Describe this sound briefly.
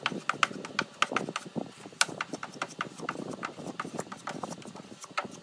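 Body filler being spread and scraped over a car door panel with a hand spreader: irregular scraping strokes mixed with quick clicks and taps of the blade on the panel.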